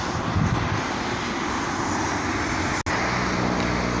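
Steady road traffic noise from a highway. The sound breaks off for an instant about three seconds in, then goes on with a steady low hum.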